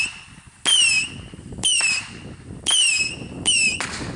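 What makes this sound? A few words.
fireworks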